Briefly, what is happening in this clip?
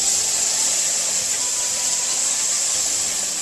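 Onions, garlic and tomatoes sizzling steadily in hot oil in a non-stick wok while a wooden spatula stirs them.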